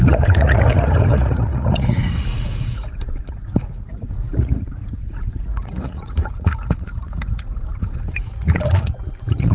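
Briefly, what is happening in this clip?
Scuba regulator breathing underwater: about six breaths, each a short hiss of inhaled air through the regulator and a low bubbling rumble of exhaled air venting into the water.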